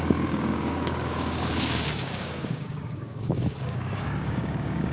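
Fishing boat's engine running steadily at sea, with wind noise and water rushing past; a louder swash of water comes about two seconds in.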